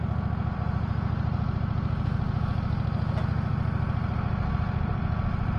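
Wood-Mizer LT15 portable sawmill's engine running steadily, with an even low pulsing.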